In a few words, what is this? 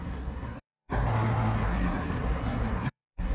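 street ambience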